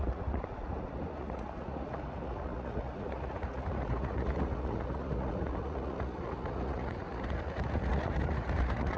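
Wind buffeting the microphone: a steady, rough rushing noise with a deep rumble. A few short crunches come through near the end.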